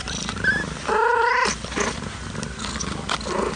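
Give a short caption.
Ragdoll cat purring with a steady low rumble while nursing her three-week-old kittens.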